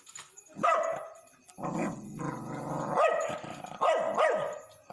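A dog barking at a grasshopper in short, sharp barks, about five in all, with a low growl from about two to three seconds in.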